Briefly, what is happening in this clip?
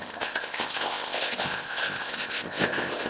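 Clear plastic wrapping crinkling and crackling as a hand handles it and pulls it away from a feature phone's retail box, in a continuous stream of small crackles.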